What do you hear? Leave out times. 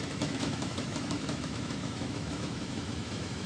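A freight train of flat wagons rolls past with a steady rumble, its wheels clattering over the rail joints.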